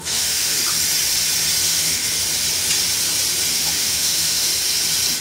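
Kitchen tap turned on and running, a steady gush of water that stops abruptly near the end.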